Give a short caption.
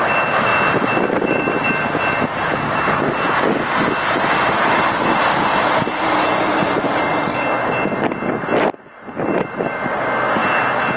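Freight train cars rolling past on jointed rail, steady clickety-clack of the wheels.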